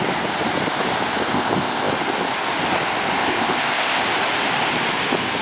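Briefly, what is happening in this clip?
Steady wind buffeting the microphone over the continuous wash of ocean surf.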